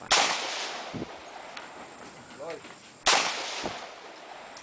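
Two rifle shots from an AR-15-style rifle, about three seconds apart, each sharp crack trailing off in a long echo.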